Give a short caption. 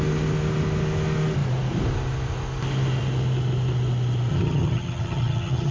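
Honda CB750 air-cooled inline-four engine running on the move.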